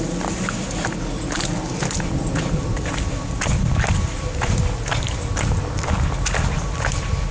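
Footsteps on a dirt path through undergrowth, with irregular small clicks and crackles of leaves and twigs and a low rumble that swells about halfway through.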